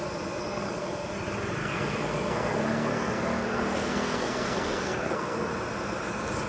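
Steady road traffic noise, with a passing vehicle's engine hum growing louder in the middle and easing off. A short knock near the end.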